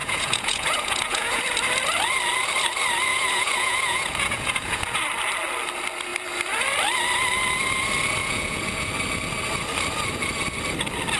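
Brushless electric motor of a 1/5-scale RC buggy on 22.2 V whining as it drives, its pitch climbing about two seconds in, sinking, then climbing sharply about seven seconds in and holding high. A steady rushing noise runs underneath.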